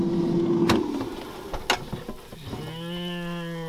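Countertop air fryer's fan humming steadily, then cutting out with a click about a second in as the basket drawer is pulled open; another click follows. Near the end a person gives a long, drawn-out "mmm" of appreciation.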